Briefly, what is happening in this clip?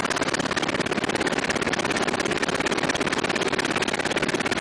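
Steady, loud in-flight noise of a UH-60 Black Hawk helicopter heard from inside the cockpit: rotor and twin turboshaft engine noise with no break or impact.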